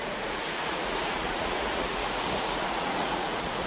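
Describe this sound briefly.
Ocean surf breaking and washing up the beach, a continuous rush that swells and eases as the waves come in. Wind buffets the microphone underneath.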